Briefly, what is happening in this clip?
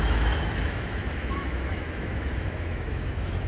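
Urban road traffic running steadily.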